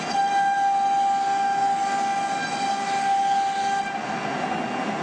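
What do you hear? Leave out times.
CNC router spindle whining steadily as its small bit engraves a board.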